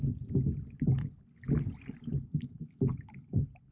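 Rowing an inflatable boat: water sloshing and gurgling against the inflatable hull and around the oar blades in uneven surges, with small knocks and clicks.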